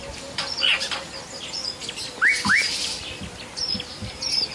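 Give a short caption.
Wild birds chirping and calling in open savanna, with a call of two quick rising whistles repeated several times among steady high twittering.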